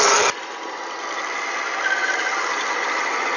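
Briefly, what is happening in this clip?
Electric motors and gearboxes of scale RC 4x4 trucks whining as they drive through a muddy puddle, with water splashing at the tyres.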